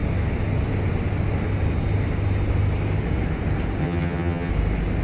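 Steady low rumble of a heavy diesel truck engine idling, with an even hiss over it.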